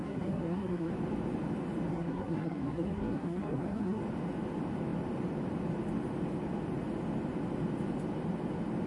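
Airliner cabin noise: a steady, even rush of engine and air noise heard inside the passenger cabin.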